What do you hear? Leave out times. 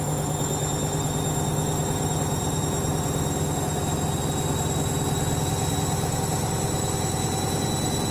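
Candy front-loading washing machine in its spin, the motor giving a steady high whine that climbs slowly in pitch as the drum speeds up, over a low running hum.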